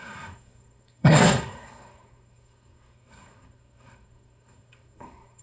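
A single loud, sharp thunk about one and a half seconds in, dying away within half a second, after a fainter rustle.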